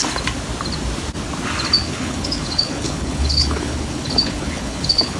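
A cricket chirping faintly, short high chirps about twice a second starting about one and a half seconds in, over near silence with a few light taps.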